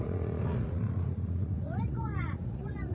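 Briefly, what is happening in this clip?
Steady low outdoor rumble.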